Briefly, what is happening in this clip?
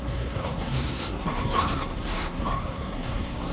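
SEPTA Kawasaki light-rail trolley running on street track with a low rumble.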